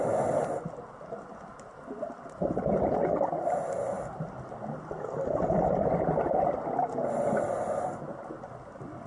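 Underwater recording of a scuba diver breathing through a regulator: a short hiss on each inhale, three times, with a rumbling bubbling of exhaled air swelling between them.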